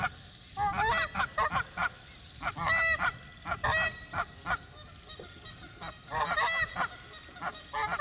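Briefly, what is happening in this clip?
Canada geese honking.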